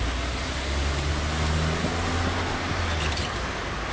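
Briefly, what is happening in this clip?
Taxi's engine and road noise heard from inside the car's cabin.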